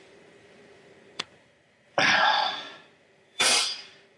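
A person coughing twice, about a second and a half apart, after a single light click.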